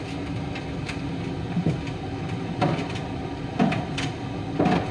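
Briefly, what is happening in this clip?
Miele PT 5136 tumble dryer running a drying cycle: a steady hum from the motor and fan.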